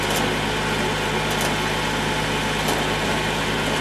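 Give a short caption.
Massey Ferguson 1020 tractor engine running steadily, driving a Hakki Pilke OH60 firewood processor.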